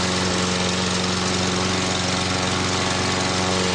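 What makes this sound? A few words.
lawn mower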